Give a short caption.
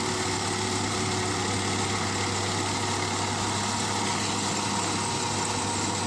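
Tractor engine running steadily under load while driving a belt-and-pulley digging implement through the soil by its PTO shaft.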